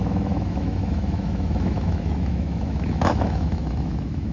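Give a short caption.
Engines of a large group of touring motorcycles riding together, heard from one of the bikes in the pack.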